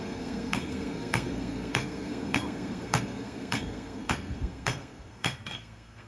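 Hand hammer striking red-hot knife steel on an anvil in a steady rhythm, about a dozen sharp strikes at a little under two a second: the first steps of forging a knife blade. A steady low hum runs underneath.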